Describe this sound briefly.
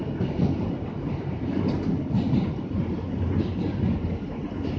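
New York City subway train running in the tunnel, heard from inside the car: a steady loud rumble of wheels and track, with a few faint clicks.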